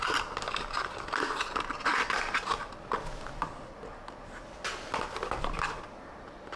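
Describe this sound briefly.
Small cardboard toy-car box being handled and opened: scattered light taps and scrapes of thin card flaps and an inner tray.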